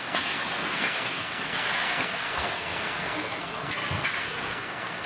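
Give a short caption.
Spectators at an ice hockey game talking and calling out over one another, with scattered clacks and thuds of sticks and puck on the ice and boards.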